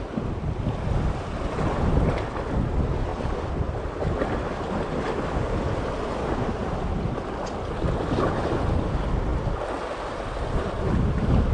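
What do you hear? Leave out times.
Wind buffeting the microphone in uneven gusts over the steady wash of sea waves.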